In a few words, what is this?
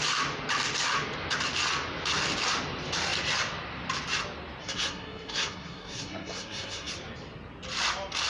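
plastering float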